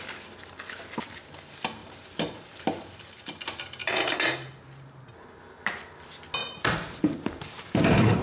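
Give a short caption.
Metallic clicks and clinks of a lug wrench socket and loosened lug nuts coming off an aluminium wheel.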